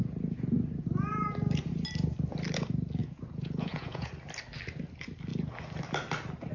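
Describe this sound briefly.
A cat purring steadily while cats crunch dry kibble from a bowl, with many small clicks of chewing.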